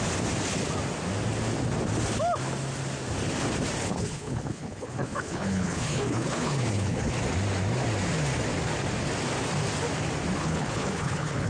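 River rapids rushing loudly around a wooden longboat, with the boat's motor running low underneath, its pitch rising and falling as it works against the current.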